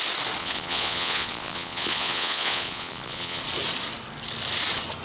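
Large clear plastic bag crinkling and rustling as it is handled and pulled off, in several loud surges.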